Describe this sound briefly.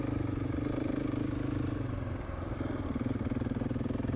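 KTM motorcycle engine running steadily under way, its pitch dipping briefly a few times as the revs drop.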